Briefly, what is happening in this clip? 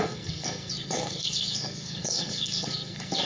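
Small birds chirping repeatedly in short falling notes, over footsteps on gravel and a steady low hum.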